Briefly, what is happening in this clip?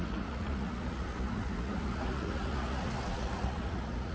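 Steady low engine rumble with a faint droning hum.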